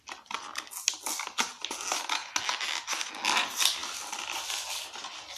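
Choco Pie packaging being torn open and crinkled by hand: a string of quick crackles and rustles of cardboard and plastic wrapper, with the loudest tear near the end.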